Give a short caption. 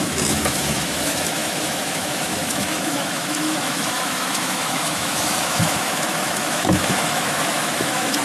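Heavy wind-driven rain pouring down as a steady hiss, with a few sharp knocks and clatters.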